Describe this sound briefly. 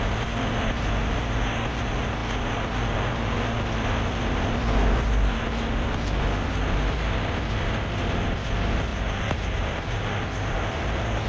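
Car driving at a steady speed along an asphalt road: an even rumble of tyres and engine, with no sudden events.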